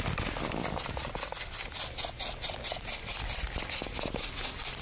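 Chilli powder shaken out of a cardboard spice box onto a steel tray: a fast, even run of light taps, about six a second.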